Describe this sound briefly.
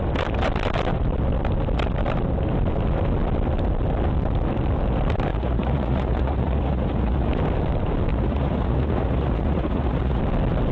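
Constant wind buffeting on the camera microphone of a moving bicycle, a heavy low rumble mixed with tyre noise and rattling on an asphalt path.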